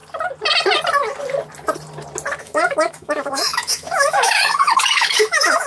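Table conversation played back fast-forward: several people's voices sped up into high-pitched, squeaky chatter.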